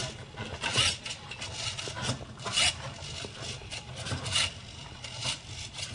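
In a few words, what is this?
servo motor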